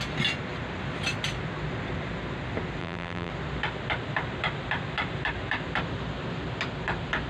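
Runs of sharp, evenly spaced clicks at about four a second, one run of about nine clicks past the middle and a shorter one near the end, with a few softer taps earlier.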